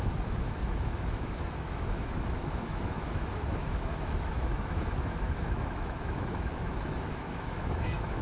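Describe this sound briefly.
Steady low rumble of vehicle and ship engines on a ferry loading quay, with traffic noise and no sharp events.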